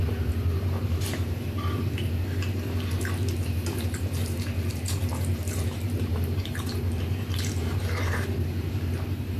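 Fingers squishing and mixing rice soaked in sambar on a steel plate, with scattered small wet clicks and smacks, over a steady low hum.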